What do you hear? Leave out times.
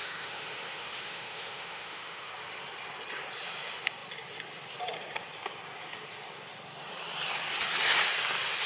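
Outdoor ambience among trees.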